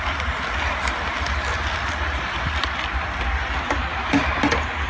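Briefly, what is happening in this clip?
HO scale model freight train running past on its track with a steady whirring, and a few sharp clicks.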